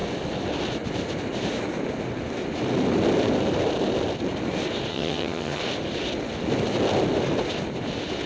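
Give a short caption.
Wind rushing over the microphone of a downhill-moving snowboarder's camera, mixed with the board sliding and scraping over snow.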